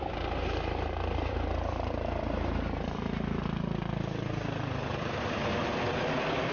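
Airbus H145M twin-turbine helicopter flying low directly overhead: loud, steady rotor and engine noise, dropping in pitch as it passes over about three and a half seconds in.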